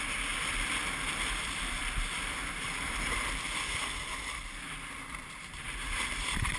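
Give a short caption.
Wind rushing over the microphone of a camera carried at speed down a ski slope, mixed with the steady hiss of edges sliding on snow. A few sharp knocks break in.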